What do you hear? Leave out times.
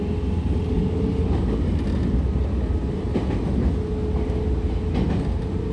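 Nankai Koya Line electric train heard from inside the front car as it gathers speed: a steady rumble of wheels on track with occasional rail-joint clicks.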